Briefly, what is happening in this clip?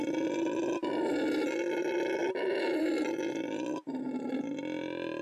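Howler monkey calling.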